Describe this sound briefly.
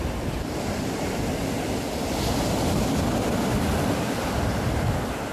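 Sea surf breaking and washing up a sand-and-shingle beach, with strong wind rumbling on the microphone.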